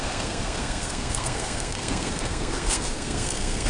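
Wind buffeting the microphone in a wavering, low rumble, with footsteps crunching and snapping through dry ice plant and loose stones, a few sharp cracks about one and a half seconds in and near the end.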